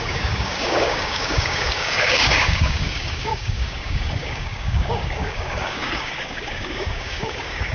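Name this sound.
waves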